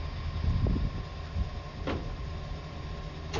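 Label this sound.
diesel engine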